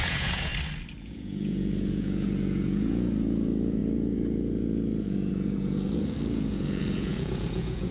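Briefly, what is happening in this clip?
A motor vehicle engine running.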